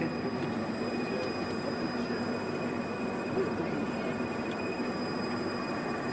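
Stationary electric multiple-unit train's onboard equipment giving a steady hum with a thin high whine.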